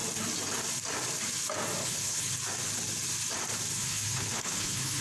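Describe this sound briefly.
Diced onions sizzling in oil in a deep non-stick pot.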